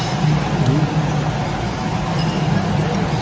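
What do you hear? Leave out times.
Dining-room background: a steady low hum with a faint murmur of distant voices.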